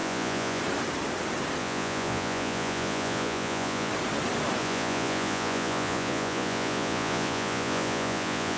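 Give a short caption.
Whitewater of the Kootenai River's falls and rapids rushing.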